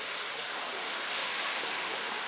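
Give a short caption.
Ocean surf breaking and washing over a rocky boulder beach.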